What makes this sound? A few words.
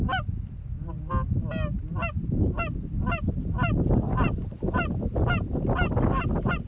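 goose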